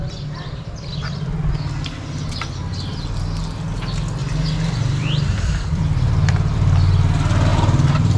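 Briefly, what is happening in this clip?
Ingco 1400W electric pressure washer spraying a plastic wheel cover: a loud hiss of the jet over the pump motor's steady hum.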